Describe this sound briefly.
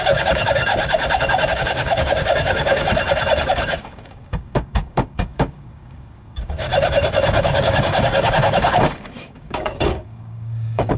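Hacksaw cutting through a steel 12-gauge shotgun barrel in rapid back-and-forth strokes.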